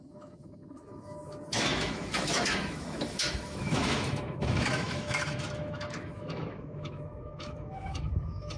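Alpine coaster sled running down its metal rails: a rattling, rumbling ride noise with a faint steady hum, growing louder suddenly about one and a half seconds in as the sled picks up speed.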